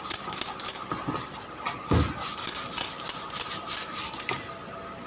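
Wooden rolling pin rolled back and forth over a slice of bread on a wooden chopping board, making a series of rasping, knocking strokes with one heavier thump about two seconds in. It goes quieter near the end.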